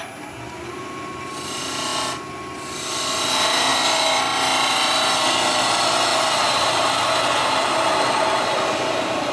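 A power tool motor whining steadily while wood is sanded, with a loud rasp of abrasion across the middle that eases off near the end: the saw cuts being cleaned off a small wooden block.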